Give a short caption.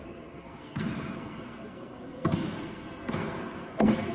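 Cornhole bags landing on wooden boards: about a dozen sharp thuds at irregular intervals, echoing in a large hall, over a faint background of chatter.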